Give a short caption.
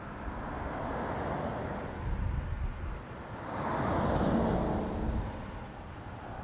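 Airbus A330-343's Rolls-Royce Trent 700 jet engines on final approach.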